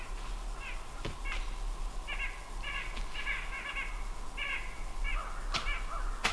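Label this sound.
bird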